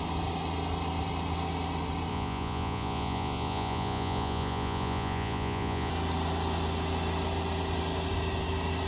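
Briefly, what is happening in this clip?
Kubota Dynamax ER470 combine harvester's diesel engine running steadily with its unloading auger working, a constant hum that grows gradually louder.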